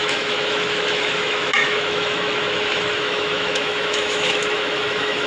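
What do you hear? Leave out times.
A spatula stirring sabudana khichdi in a pan.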